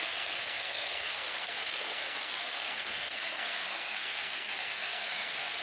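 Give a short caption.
KATO N-gauge model electric trains running on the track: a steady high whirring from the motor and running gear with rail noise from the wheels.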